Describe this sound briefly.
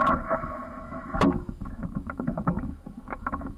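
Wind buffeting the microphone of an action camera.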